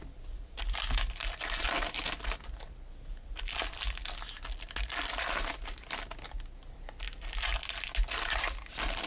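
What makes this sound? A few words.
foil wrapper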